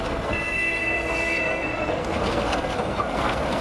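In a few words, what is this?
tram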